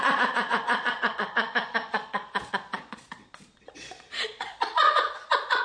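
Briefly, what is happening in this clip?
A woman laughing hard.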